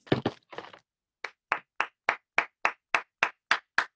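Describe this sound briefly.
Hand claps.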